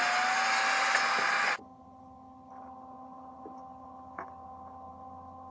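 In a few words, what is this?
table saw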